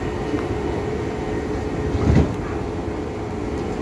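Steady low rumble of a suburban electric train approaching along the platform track, with a brief low thump about two seconds in.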